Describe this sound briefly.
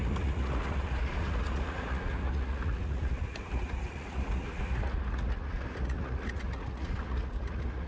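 Mountain bike riding along a trail, heard as heavy wind buffeting on a bike-mounted GoPro's microphone, with scattered knocks.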